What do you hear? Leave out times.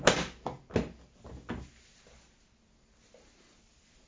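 Hard plastic Milwaukee Packout cases being handled.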